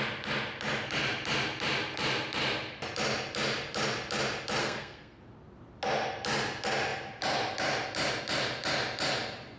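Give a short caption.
Hammer tapping small nails into a wooden board.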